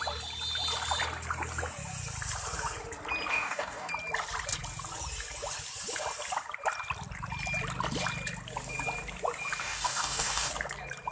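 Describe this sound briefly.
A crowd of tilapia splashing and churning at the water surface while feeding: a steady, dense run of small splashes and slaps, swelling louder now and then.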